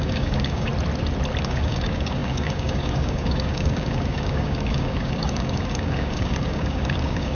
Lithuania, Utena, near the dam
some waterstream falling down near the dams waterfall roaring